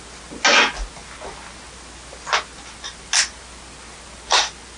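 A camera and tripod being handled as the camera is set up: a brief rustle and a soft low thump near the start, then a few sharp clicks spread over the next few seconds.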